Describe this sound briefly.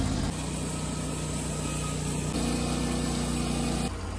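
Engine of a Norwood LumberPro HD36 portable bandsaw mill running steadily, its level and pitch changing abruptly several times.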